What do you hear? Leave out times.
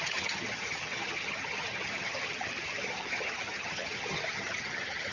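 Shallow stream trickling over stones: a steady rushing hiss of running water.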